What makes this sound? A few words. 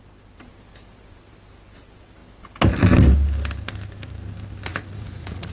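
record player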